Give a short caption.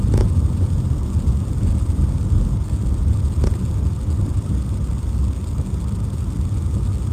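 A car's engine and road noise heard from inside the cabin while driving.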